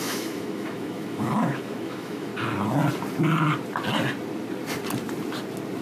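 Pembroke Welsh corgi growling while tugging on a rope toy: a low steady growl, with several short, louder growls between about one and four seconds in.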